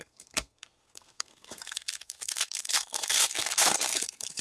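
A foil hockey card pack wrapper being torn open and crinkled by hand, a dense crackling that builds through the middle and peaks near the end. It is preceded by a couple of sharp taps of cards being handled.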